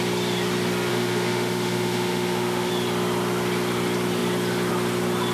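Steady low electrical hum with a light hiss, typical of a reef aquarium's pumps running.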